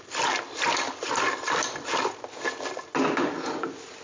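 Chopped raw vegetables rustling and sliding in an aluminium pot as it is shaken, about two swishes a second, then a single knock about three seconds in.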